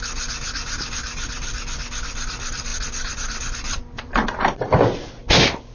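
220-grit sandpaper on a wooden sanding block rubbed back and forth flat across a wooden piece: a steady, fast stroking hiss that stops about three and a half seconds in. A few short, louder sounds follow near the end.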